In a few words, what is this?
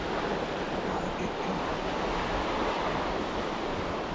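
ocean waves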